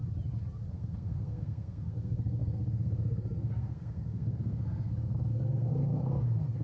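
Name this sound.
engine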